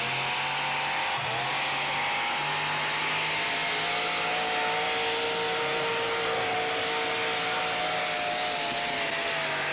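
Pulling tractor's engine at full throttle while dragging a weight-transfer sled down the track. Its note climbs at the start, steps up about a second in, then holds high and steady, easing slightly near the end.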